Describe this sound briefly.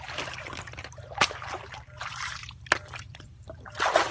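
Shallow water splashing and sloshing in short, irregular bursts as hands and feet move through it, with a few sharp clicks.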